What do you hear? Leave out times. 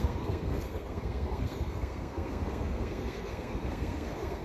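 Freight train of covered hoppers and boxcars rolling past, its steel wheels on the rails making a steady rumble.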